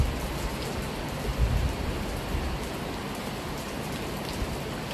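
Steady rain falling on trees and grass, with scattered drops ticking close by. A low rumble comes and goes in the first few seconds.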